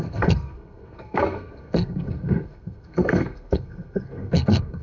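About seven irregular wooden knocks and thumps from heavy boat-frame timber being worked. The loudest comes about four and a half seconds in.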